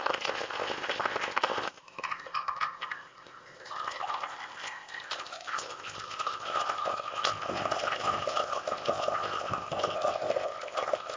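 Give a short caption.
Water running from an outdoor pipe spout and splashing on the ground, on and off. In the later part it pours into a cooking pot, and a steadier ringing pitch comes in as the pot fills.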